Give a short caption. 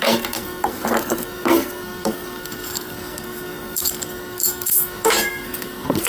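Rusty metal parts of an antique Ford Model TT screw jack clinking and knocking as they are taken apart and set into a plastic tub, over a steady background hum.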